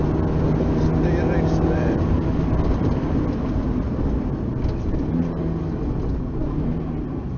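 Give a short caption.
Rally car engine heard from inside the cabin.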